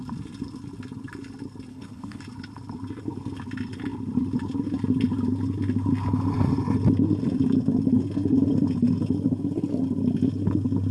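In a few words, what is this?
pond water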